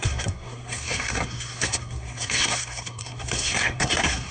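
Sheets of a spiral-bound sticker book being flipped and handled: a run of quick paper rustles and flaps, busiest and loudest in the second half.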